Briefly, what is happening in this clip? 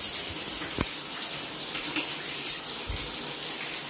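Shower head running steadily, its spray splashing onto the Kerdi-membraned walls and plugged shower pan as the pan fills for a flood test.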